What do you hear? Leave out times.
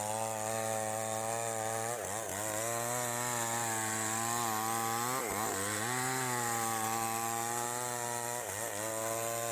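Small YAMAMAX two-stroke chainsaw running at full throttle while ripping a coconut palm trunk lengthwise.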